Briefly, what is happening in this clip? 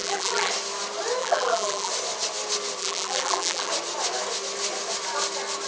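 Fingertips scrubbing a shampoo-lathered scalp: a steady, rapid wet rubbing of foamy hair.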